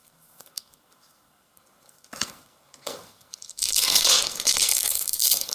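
A trading-card pack wrapper being torn open by hand: two short rustles, then a tearing, crinkling sound lasting about two seconds, starting about three and a half seconds in.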